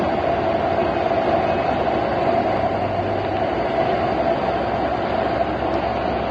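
Steady rumble and hiss heard from inside a moving vehicle driving through a flooded street in heavy rain, with a constant low hum and no breaks.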